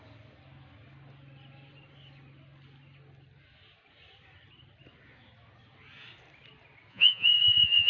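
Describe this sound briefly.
High, shrill whistled notes.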